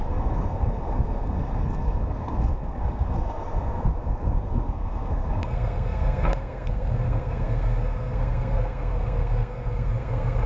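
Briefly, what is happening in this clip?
Wind rushing over the microphone of an action camera on a moving mountain bike, mixed with the bike's tyres rolling on asphalt.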